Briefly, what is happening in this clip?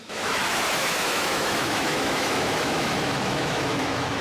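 F-35C jet engine, loud at close range as the fighter lands on the carrier deck and is caught by the arresting wire.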